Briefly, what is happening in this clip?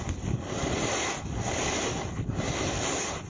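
Steady rushing noise of riding fast downhill on groomed snow: wind over the microphone and the board's edges scraping the snow.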